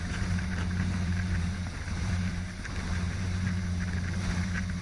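Motorboat engine running at a steady pitch, with a rush of noise over it; the sound cuts in suddenly.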